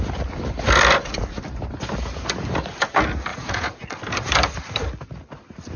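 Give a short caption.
Footsteps crunching in snow while a stepladder is carried and handled.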